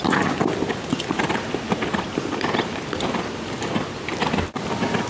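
Hoofbeats of a young Holsteiner gelding cantering on sand arena footing, with heavier thuds about half a second in as it lands from a jump.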